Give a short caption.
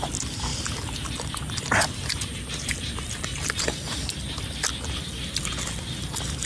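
Close-miked chewing, lip-smacking and tearing of boiled pig cheek eaten by hand: many short irregular clicks over a steady low rumble.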